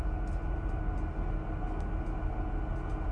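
Steady low rumble of a stern trawler's engines and deck machinery, with faint scattered ticks.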